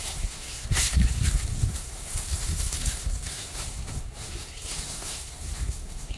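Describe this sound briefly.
A garden hoe chopping and scraping into soft soil: a series of uneven strikes.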